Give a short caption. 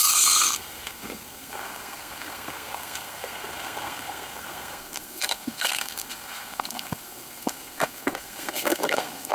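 Fishing tackle being handled.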